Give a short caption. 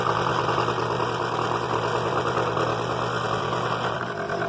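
Scroll saw running, its blade stroking up and down as it cuts through a wooden board along a pattern line.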